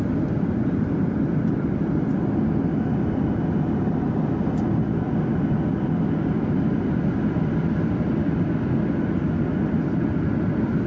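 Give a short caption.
Steady cabin noise of a Boeing 737-800 in cruise flight: its CFM56 jet engines and the airflow over the fuselage make an even, unchanging low rush.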